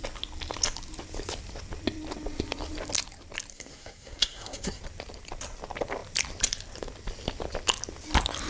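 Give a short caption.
Close-miked chewing of a big mouthful of food: wet mouth sounds and dense irregular clicks, with finger-licking.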